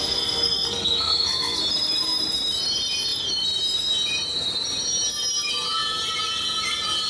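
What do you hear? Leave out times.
Amtrak Superliner bilevel passenger cars rolling past at low speed as the train slows for a station stop: a steady rumble of wheels on rail with high, thin squeals from wheels and brakes.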